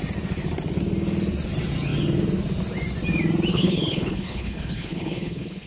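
Small birds chirping a few short times around the middle, over a low, steady engine hum.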